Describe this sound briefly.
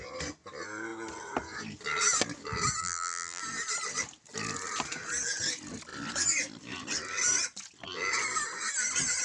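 Pigs squealing at feeding time.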